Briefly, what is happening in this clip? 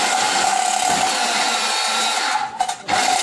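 Electric roller starter spinning the rear wheel of a 1966 Lito ex-cam motocross bike to turn its engine over: a loud steady whine in several long runs with brief stops.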